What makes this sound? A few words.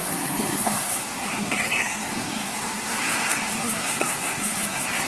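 birds and insect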